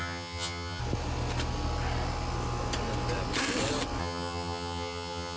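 Steady low hum of outdoor air-conditioner condensing units running, with a faint steady tone above it. A short scuffing noise comes a little past halfway.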